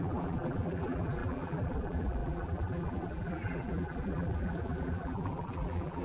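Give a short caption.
Steady wind noise on the microphone over the low, continuous rush of surf.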